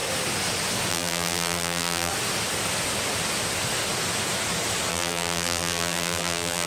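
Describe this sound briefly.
Small waterfall, the Kani-daru falls, pouring into its plunge pool: a loud, steady rush of falling water that does not change.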